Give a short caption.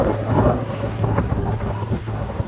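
Motorboat engine running steadily at towing speed, with wind buffeting the microphone and water rushing past.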